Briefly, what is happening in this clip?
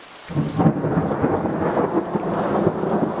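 Steady rain falling during a thunderstorm.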